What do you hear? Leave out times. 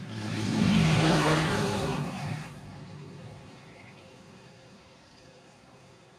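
A motor vehicle passing by on the road.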